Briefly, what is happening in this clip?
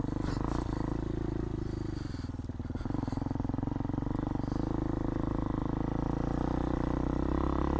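Hawk DLX dual-sport motorcycle engine running under way on a sandy dirt trail, its pitch rising and falling with the throttle.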